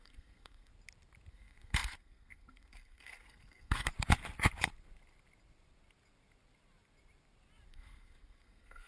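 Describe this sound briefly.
Water sloshing and splashing with scattered sharp knocks and short bursts.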